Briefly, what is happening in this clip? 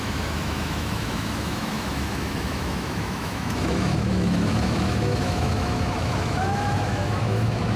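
City street ambience: steady road traffic noise from passing cars.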